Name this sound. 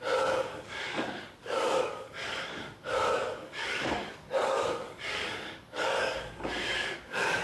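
breathing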